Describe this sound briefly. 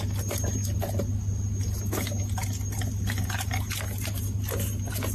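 A golden retriever chewing a banana slice with a pill hidden in it: faint, irregular wet clicks and smacks of the mouth over a steady low hum.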